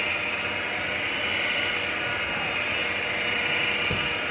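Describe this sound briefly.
Corded electric rotary polisher with a wool buffing pad running steadily on car paint, a continuous high-pitched whir that swells and dips slightly.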